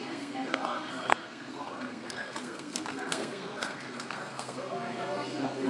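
Background voices talking, with a sharp click about a second in and a few fainter ticks after it.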